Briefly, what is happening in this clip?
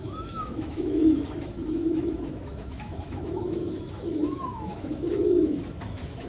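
Domestic fancy pigeons cooing, a run of repeated low coos.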